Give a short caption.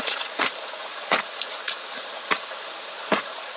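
Small hard items such as plastic memory-card cases and a compact camera set down one by one on a bed, giving about six separate sharp clicks.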